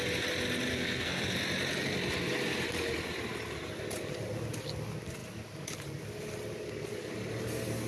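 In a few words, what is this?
tractor engine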